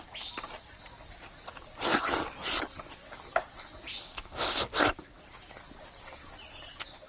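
Hands rubbing and handling a raw fish skewered on a bamboo stick: two bursts of loud scraping, rustling noise about two and five seconds in, with a few small clicks between.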